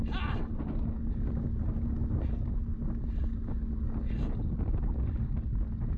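Wind rumbling on the microphone of a camera moving along at running pace, over a steady low hum. About half a second in there is a short, high-pitched call.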